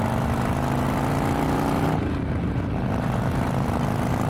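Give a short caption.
2007 Harley-Davidson Sportster XL883R's air-cooled V-twin through a Vance & Hines exhaust, pulling up through the gears.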